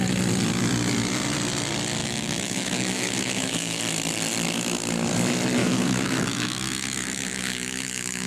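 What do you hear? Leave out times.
Racing quad ATV engines running hard, their pitch rising and falling with the throttle through the turns.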